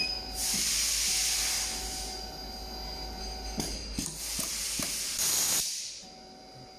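Pneumatic automatic optical fiber stripping machine cycling: clicks of the clamp and cylinder, and compressed air hissing out as it strips the fiber. A long hiss comes about half a second in, shorter hisses follow, and a short loud blast of air comes near six seconds.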